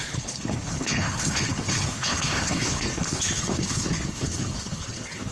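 Young steers milling in a steel-panel cattle yard: hooves shuffling and thudding on straw-covered ground, with scattered knocks and rattles as they bump the steel rails. The clatter is busiest in the first half and thins out toward the end.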